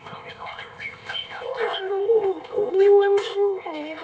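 A dog whining: a few short, high whimpers, then a long, steady whine from about one and a half seconds in.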